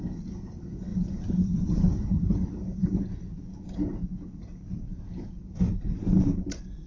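Snow plow truck's engine running under load, heard from inside the cab while the blade pushes snow, rising and falling in loudness. A couple of short clunks come near the end.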